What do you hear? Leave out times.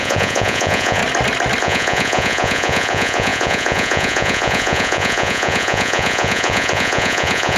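Russell Newbery RD1 single-cylinder stationary diesel engine running steadily, with a fast, even beat.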